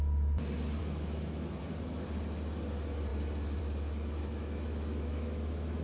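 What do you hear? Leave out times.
A skid-steer loader's engine running steadily while spreading sawdust bedding in a barn.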